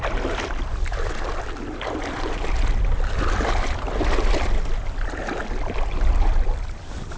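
Rushing, gurgling river current, with a steady low rumble underneath.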